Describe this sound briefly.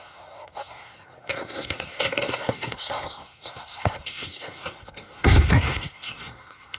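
A book page being turned by hand: paper rustling and sliding.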